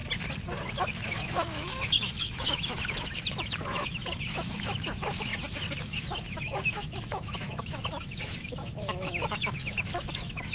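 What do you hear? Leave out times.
Flock of free-range village chickens clucking as they feed, with scattered short taps throughout.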